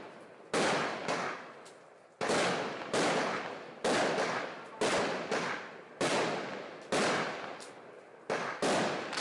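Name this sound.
firework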